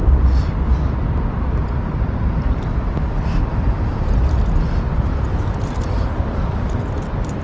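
Hooked tailor being reeled in to the kayak: light splashes and clicks, thicker in the second half, over a steady low rumble.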